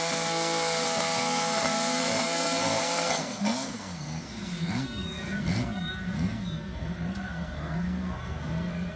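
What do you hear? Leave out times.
Modified garden pulling tractor's engine held at high, steady revs under full load while pulling a sled.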